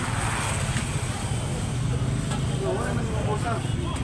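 A steady low hum runs throughout, with faint voices in the background near the end.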